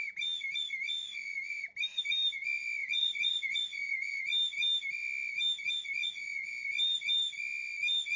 Sound effects > Objects / House appliances
WHSTMech-Blue Snowball Microphone, CU Whistle, Samba, Rhythm Nicholas Judy TDC
A samba whistle rhythm.
Blue-brand, Blue-Snowball, brazil, rhythm, samba, whistle